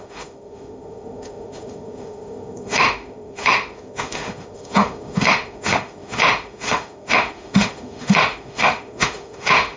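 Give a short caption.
Knife chopping garlic on a plastic cutting board.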